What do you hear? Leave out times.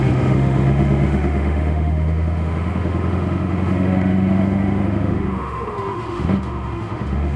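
Scania 164 480's V8 diesel engine pulling the truck along, heard from inside the cab. The note rises as it accelerates, dips briefly at gear changes.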